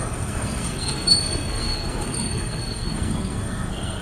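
Goods train wagons rolling past with a steady low rumble, and short high-pitched wheel squeals over it, the loudest about a second in.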